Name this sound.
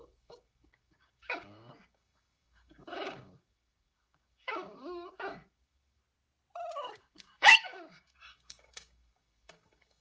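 dog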